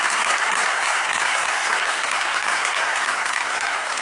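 Audience applauding: a steady spell of many hands clapping that begins to die down near the end.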